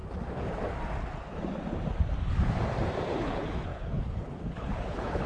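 Small waves washing up a sandy beach, one wash swelling and falling back about two and a half seconds in, with wind rumbling on the microphone.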